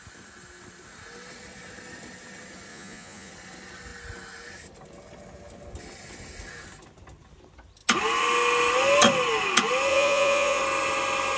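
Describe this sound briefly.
TCM FTB 13 P battery-electric forklift's electric motor whining at a steady high pitch.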